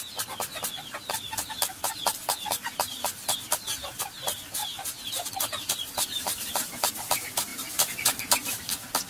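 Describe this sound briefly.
Cleaver chopping spring onions on a round wooden chopping board.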